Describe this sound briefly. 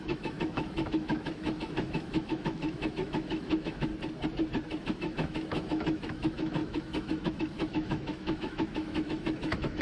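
The 15-inch gauge steam locomotive River Irt running along the line.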